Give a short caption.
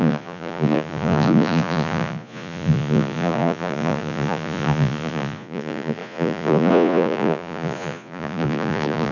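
Wind buffeting the microphone on a moving 50cc scooter.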